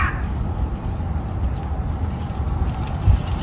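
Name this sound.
crow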